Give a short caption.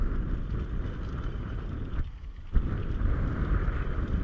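Mountain bike descending a dry dirt trail at speed: wind buffeting the camera microphone over the steady rattle and rush of tyres and frame on the dirt.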